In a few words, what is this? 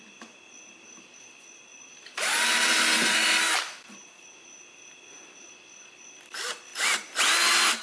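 cordless drill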